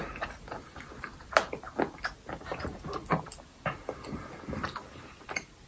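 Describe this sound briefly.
Close-miked chewing and mouth sounds of someone eating an M&M's McFlurry by the spoonful: wet chewing with crunching of the candy pieces, mixed with small clicks of the plastic spoon in the paper cup. The sounds come in busier spells with short lulls between them.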